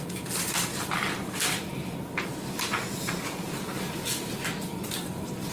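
Sheets of paper being slid and shuffled by hand: a string of short, soft swishes and rustles, with a faint steady hum underneath.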